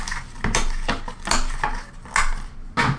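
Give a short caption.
Hands tearing and crinkling the wrapping and packaging of a sealed hockey card hobby box.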